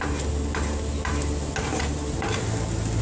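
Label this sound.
frying eggs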